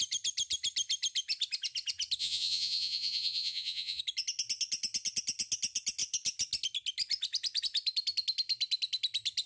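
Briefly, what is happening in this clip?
Lovebird singing its long 'ngekek' chatter: a rapid, unbroken stream of high-pitched trilling chirps.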